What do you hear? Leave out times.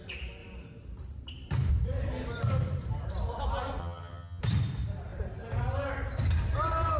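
Players' voices calling out and chatting in a large gym, with scattered sharp slaps of a volleyball being hit and bouncing on the hardwood court.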